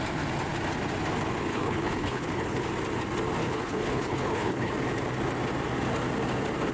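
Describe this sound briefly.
Sonalika 50 DI three-cylinder diesel tractor engine running steadily under load, together with the straw reaper it drives working through wheat stubble, a dense, unbroken mechanical din.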